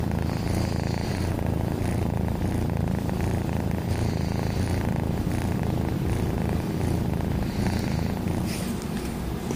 Sound effects > Animals
A recording of my cat purring
cat, kitten